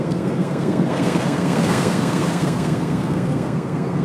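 Boat engine running steadily under water rushing and splashing along the hull, with wind buffeting the microphone.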